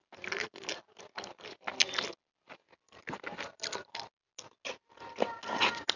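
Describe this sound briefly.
Close-miked chewing of rice and chicken.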